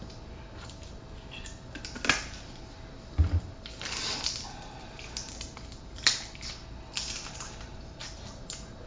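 Barbecue sauce bottles being handled and poured into a bowl: scattered clicks and knocks, with one low thump about three and a half seconds in and sharp clicks later on.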